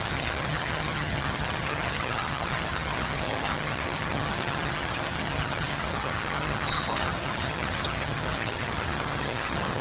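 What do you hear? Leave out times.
Steady, even rushing of a flowing stream.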